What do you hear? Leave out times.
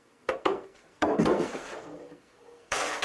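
Irregular knocks, bumps and scrapes as a push broom and wooden furniture are shoved and lifted about on a carpeted floor in a small room.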